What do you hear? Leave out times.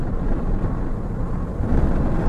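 Twin-jet airliner's engines at takeoff power during the takeoff roll and climb-out: a loud, rumbling, rushing noise that swells and eases. Heavy wind gusting over the microphone mixes with it.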